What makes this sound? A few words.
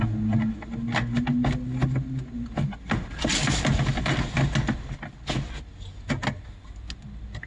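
power drill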